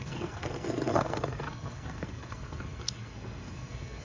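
Skateboard wheels rolling past on a paved walkway, a rough rolling noise that swells and fades about a second in, ticking over the paving joints.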